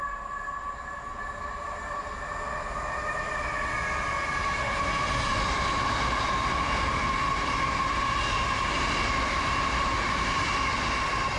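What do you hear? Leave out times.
London Underground S7 Stock District Line train pulling out.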